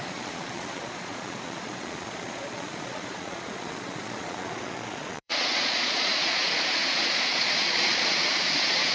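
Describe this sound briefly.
Floodwater rushing through a channel and streets, a steady loud noise of fast-flowing water.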